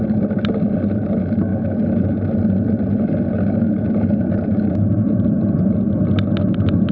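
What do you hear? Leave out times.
Wind rushing over the microphone of a camera riding on a moving bicycle, mixed with tyre and road noise.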